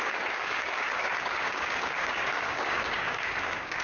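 Theater audience applauding, a dense, steady clatter of many hands clapping that dies down near the end.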